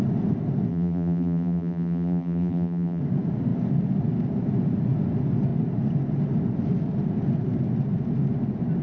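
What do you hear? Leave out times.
Steady low rumble of an Airbus A330 airliner cabin in flight: engine and airflow noise heard from a window seat by the wing, unchanging throughout.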